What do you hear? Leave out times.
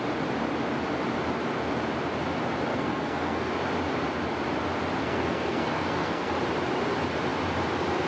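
Yufuin no Mori diesel railcar express pulling into a covered station platform: a steady, loud rumble of its engines and wheels on the rails as it passes close by.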